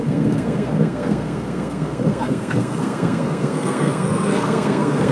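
Singapore MRT train running, heard from inside the carriage: a steady low rumble of wheels and running gear. A faint, brief high whistle comes about three and a half seconds in.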